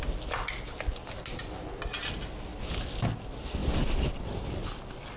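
Small clicks and knocks of a peanut butter jar being opened and handled, then set down on a kitchen counter, scattered irregularly with no steady rhythm.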